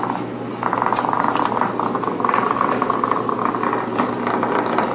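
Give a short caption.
Kittens scrabbling and pouncing among sheer organza drawstring bags on a wooden floor.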